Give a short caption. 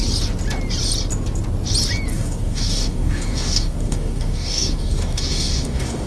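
Floating fly line being stripped in by hand through the rod guides: about ten short rasps, most in quick succession, with a pause before the last two, some carrying a slight squeak.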